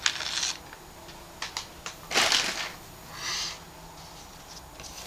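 Rustling and crinkling of a motherboard's anti-static bag and cardboard box being handled, with a louder swish a little before halfway and a shorter rustle just after.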